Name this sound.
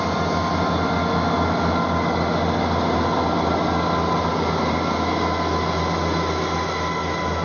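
diesel train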